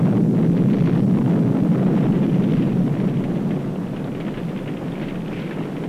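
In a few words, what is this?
war sound effect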